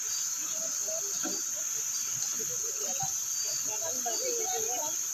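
Steady, unbroken high-pitched drone of forest insects, with faint voices underneath.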